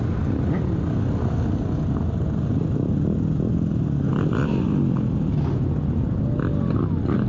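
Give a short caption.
Motorcycle engine running under way.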